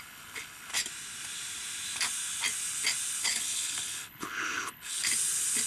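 Air hissing through a 3D-printed plastic vertical compressed-air engine blown into by mouth through a tube, with sharp clicks scattered through it; the hiss breaks off briefly about four seconds in and comes back louder. The engine is not running: the piston goes up but won't come back down, which the builder puts down to a too-light flywheel or a mechanism not loose enough.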